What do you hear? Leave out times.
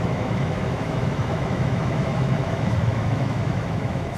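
Freight wagons rolling past on the rails.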